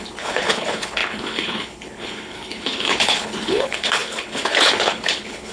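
A foil snack pouch crinkling as it is handled, in a scatter of short crackles that come thickest about halfway through.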